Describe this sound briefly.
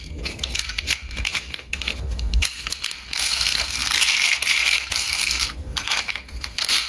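Toy police cars, plastic and diecast, being handled in a cardboard box: many irregular clicks, knocks and rattles as they touch each other and the box, with rustling between.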